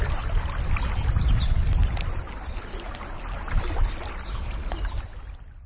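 Outdoor ambience of wind and water: a steady rushing noise with a deep rumble and small crackles, fading out about five and a half seconds in.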